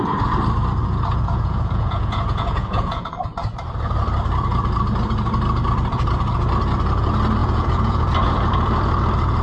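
Oliver 1655 tractor's six-cylinder gasoline engine starting and running, with a brief dip in level about three and a half seconds in, then running steadily. It is running on five cylinders: cylinder number five has no compression and is dead, which the owner fears is internal engine damage.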